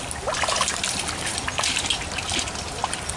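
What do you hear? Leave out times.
Small, irregular splashes and trickles of hands groping through shallow muddy pond water, feeling in the mud for fish.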